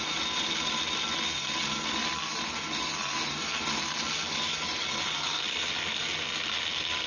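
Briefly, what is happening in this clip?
Small DeWalt electric die grinder running at a steady high speed with a flame-shaped carbide burr, grinding metal from the short side radius of a cylinder head's port.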